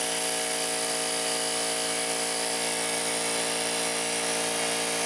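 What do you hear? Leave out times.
Central Pneumatic vertical air compressor running steadily, pumping up its tank, its motor on a newly fitted run capacitor. An even, unchanging hum and whir with a hiss over it.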